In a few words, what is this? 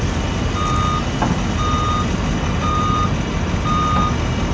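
back-up alarm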